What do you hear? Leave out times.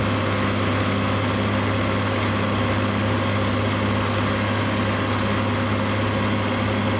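Farm tractor engine running at a steady speed, driving a silage bagger, with the bagger's machinery humming along.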